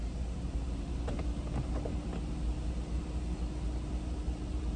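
BMW 420i convertible's electric soft top starting to open: a steady motor hum sets in about half a second in, over the low rumble of the idling car, with a few light clicks a second or two in.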